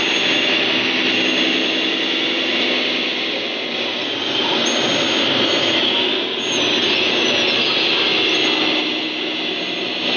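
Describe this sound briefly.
Radio-controlled scale construction machines and trucks running, with a mix of model motor whine and engine-like sound.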